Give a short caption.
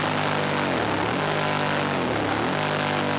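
Onboard sound of a Ducati 1000DS air-cooled L-twin at racing speed.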